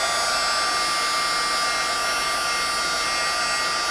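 Marvy embossing heat tool running steadily, its fan blowing with an even whine, as it melts gold embossing powder on cardstock.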